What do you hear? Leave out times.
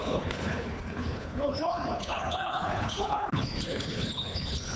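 A basketball being dribbled and bounced on a gym floor during a game, with indistinct voices of players calling out, all echoing in a large hall.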